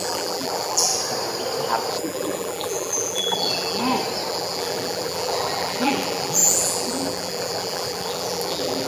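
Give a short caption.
Forest insects keep up a steady high-pitched drone, with scattered brief clicks and short high chirps over it.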